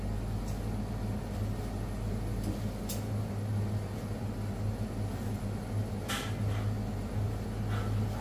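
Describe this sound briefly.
Steady low mechanical hum of a commercial kitchen, with a couple of sharp clicks or clinks.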